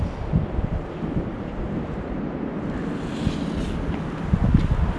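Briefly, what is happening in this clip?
Wind buffeting the camera's microphone.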